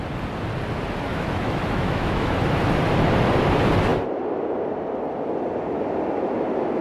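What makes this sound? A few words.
rushing noise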